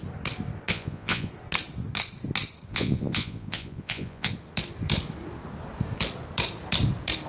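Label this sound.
knife batoning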